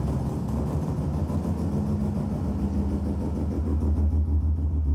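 Bridgeported 13B rotary engine, carburetted, running at idle with a steady, low, pulsing note.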